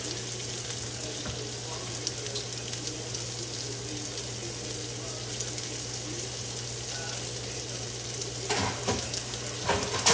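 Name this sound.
frying sausage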